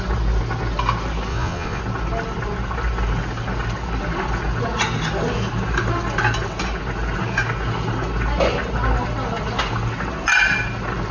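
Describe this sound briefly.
A metal spoon scraping liver spread out of a tin can and clinking against the can and the pan, over a simmering stew.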